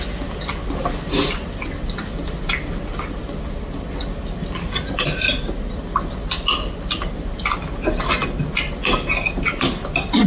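Spoon clinking against a bowl of meatball soup while eating: a few faint light clicks at first, then sharper, more frequent clinks in the second half.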